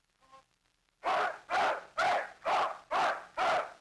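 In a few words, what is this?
dog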